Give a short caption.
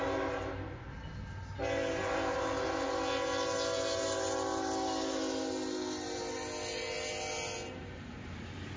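A GE ET44AC locomotive's air horn sounds several blasts as the train approaches and passes.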